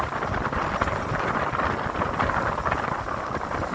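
Steady rushing noise of a boat under way: wind buffeting the microphone over water rushing past the hull.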